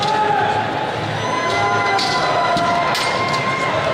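Indoor arena ambience: a murmuring spectator crowd and distant voices echoing in a large gymnasium, with a few sharp knocks.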